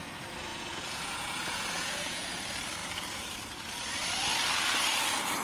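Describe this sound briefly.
1/10-scale RC touring car driving on rough asphalt: a hiss of tyres and a motor whine that swell several times as the car runs close by, with a few brief rising whines as it speeds up.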